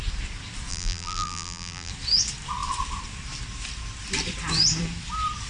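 Birds calling every few seconds: a short falling whistle, a buzzy note and a quick rising high chirp, repeating. Under them is faint rustling of coconut-leaf ribs being handled and tied, with a light clack about four seconds in.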